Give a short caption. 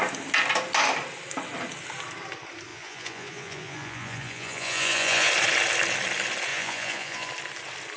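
Sliced onion and green chillies sizzling in hot oil in a steel frying pan for a tadka.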